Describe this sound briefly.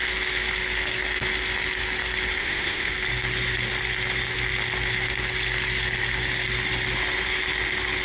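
Salmon fillets frying in butter in a pan, a steady sizzle.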